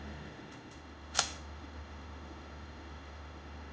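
A single sharp click about one and a half seconds in, over a steady low hum.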